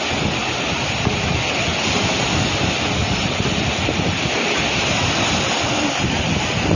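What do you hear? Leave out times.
Small waves breaking and washing in the shallows, with wind gusting over the microphone.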